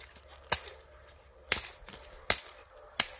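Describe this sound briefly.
Hatchet chopping small dead branches.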